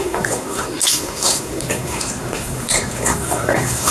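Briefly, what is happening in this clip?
Close-up mouth sounds of a person chewing steamed chicken momos.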